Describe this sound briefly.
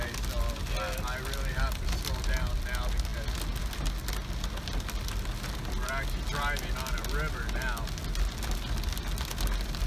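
Vehicle cabin noise while driving in heavy rain: a steady low rumble of engine and tyres on the wet road, with rain hitting the roof and windshield. Faint voices are mixed in underneath.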